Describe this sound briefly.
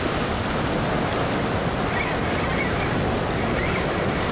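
Sea surf washing on rocks, with wind buffeting the microphone: a steady rushing noise.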